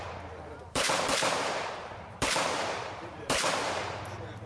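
Four handgun shots: a quick pair about half a second in, then two single shots about a second apart, each trailing off in a long echo.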